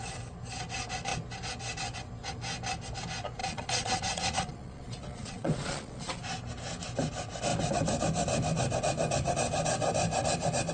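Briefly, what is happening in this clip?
Fine-toothed hand saw cutting white pine in quick, even strokes: the yarn slot being sawn into the wall of a wooden yarn bowl. It comes in three long spells with short pauses between them.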